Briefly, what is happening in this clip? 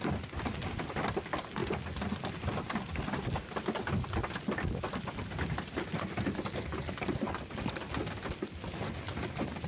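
Hail and rain pelting wet grass and standing water: a loud, dense clatter of many small impacts and splashes.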